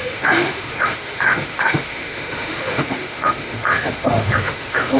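Steel spatula scraping and knocking against a metal pot about ten times, at uneven intervals, as chicken pieces in spice paste are stirred. Under it runs a steady sizzle of the chicken frying in the masala.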